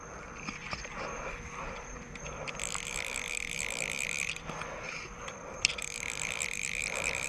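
A chorus of calling animals: a high, fast-pulsing buzz that comes in about two and a half seconds in, breaks off briefly, and starts again about five and a half seconds in.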